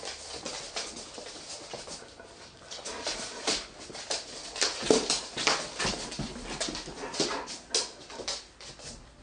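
Dogs moving about and sniffing close by, one nuzzling a hand, with irregular clicks and rustles and a few brief soft whines.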